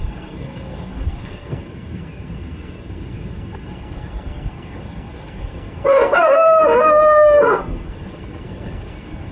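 A rooster crowing once, a single call of about two seconds beginning about five and a half seconds in, with faint bird chirps in the background.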